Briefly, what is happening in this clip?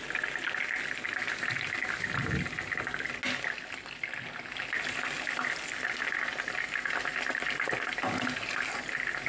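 Chicken pieces sizzling steadily as they shallow-fry in hot oil in a non-stick frying pan, with scattered sharp clicks and pops through the hiss.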